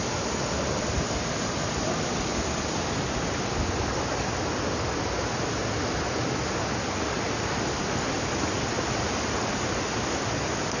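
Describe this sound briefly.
Steady rushing of a waterfall cascading over boulders.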